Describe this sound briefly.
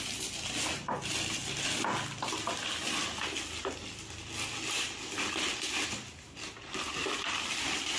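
Clear plastic wrapping crinkling and rustling as it is pulled off a mixer grinder's motor unit, with scattered sharp crackles and the odd knock of the unit being handled.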